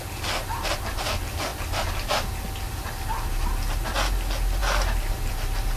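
Cats licking and nosing at silvervine on a corrugated cardboard scratcher: short, irregular rasping sounds, about two a second.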